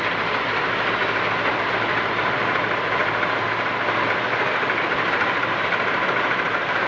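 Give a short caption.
A bulldozer at work, its steel crawler tracks clattering with a steady thin squeal over the engine noise.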